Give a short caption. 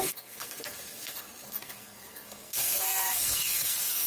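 Plywood parts knocking and clattering as a small plywood box is handled.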